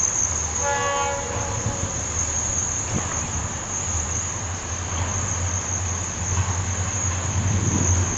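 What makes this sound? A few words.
train horn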